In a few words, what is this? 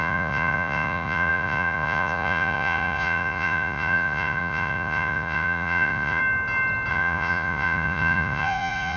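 level crossing bell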